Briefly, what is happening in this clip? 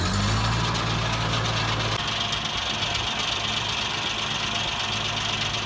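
Engine-driven circle sawmill running with its newly fitted blade spinning free.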